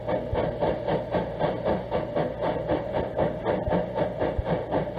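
Recording of the 1855 steam locomotive The General, a 4-4-0, running at speed: rapid, even exhaust chuffs about five a second, said to be in a tunnel. Just before the end its acorn-design steam whistle starts, one steady note.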